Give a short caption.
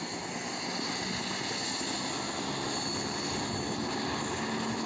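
Helicopter running on the ground with its main rotor turning.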